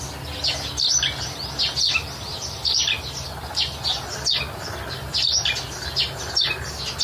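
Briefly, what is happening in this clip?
Small birds chirping.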